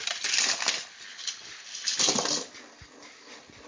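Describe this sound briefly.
Rustling and clattering of plastic toy trains and track pieces being handled, in a few short bursts.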